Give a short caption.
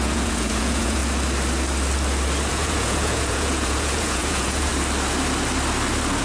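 Heavy rain hissing steadily, with diesel trucks' engines rumbling as they drive through floodwater on the road.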